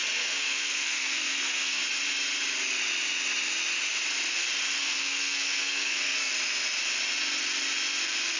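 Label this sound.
drill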